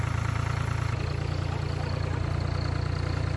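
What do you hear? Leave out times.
A New Holland compact tractor's diesel engine running steadily, heard up close from the seat.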